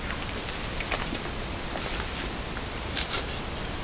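Steel chain clinking in a few scattered light clicks and rattles as it is handled and laid over a car tire.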